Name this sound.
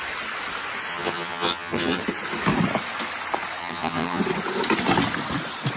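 creek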